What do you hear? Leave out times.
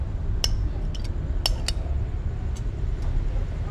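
Scattered sharp clicks and taps.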